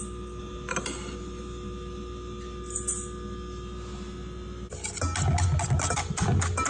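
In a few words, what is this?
whisk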